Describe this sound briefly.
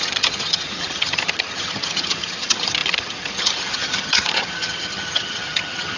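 Thin strips of split green bamboo clicking and scraping as they are woven by hand through the ribs of a bamboo basket, in irregular sharp ticks, busiest in two spells.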